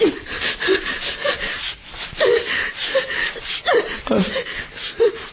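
A person's voice making short wordless sounds, about one a second, some sliding up or down in pitch.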